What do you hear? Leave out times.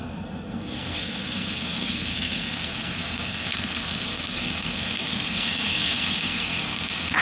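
Chicken drumsticks and thighs sizzling as they sear in a nonstick frying pan.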